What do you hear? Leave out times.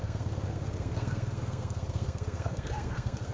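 A motorcycle engine running steadily close by, with occasional shouts from people around the racing bullock carts.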